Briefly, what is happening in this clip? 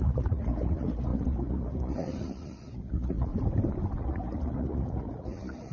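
Underwater recording with scuba exhaust bubbles.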